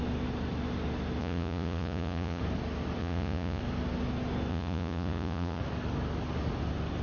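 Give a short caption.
Tubular heat setting machine running: a steady mechanical hum and rumble from its motors and fabric rollers.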